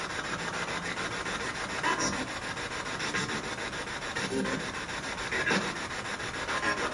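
Spirit box radio scanning rapidly through stations: a steady static hiss chopped into a fast, even stutter, with brief fragments of broadcast voices breaking through a few times. One fragment about six seconds in is heard by the investigators as the name "Eric", answering their request.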